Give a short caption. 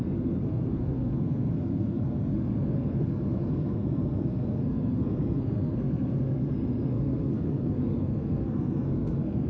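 In-flight cabin noise of a twin-engine Boeing 767-300ER: the engines and the air rushing past the fuselage make a steady low rumble that holds even and unbroken.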